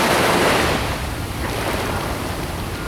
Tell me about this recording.
Sound of the waves, Zoom H2n MS+XY